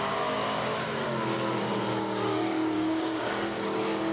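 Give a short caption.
Mud-drag jeeps and pickup trucks revving hard as they race through a mud pit, engine pitch rising and falling with each run.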